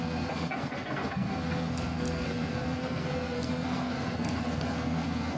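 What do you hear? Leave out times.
An engine running with a steady, unchanging drone and a constant hum, with a few light clicks over it.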